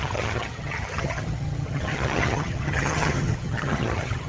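Wind buffeting the microphone in uneven gusts, heavier from about one and a half seconds in, over the steady wash of moving river water.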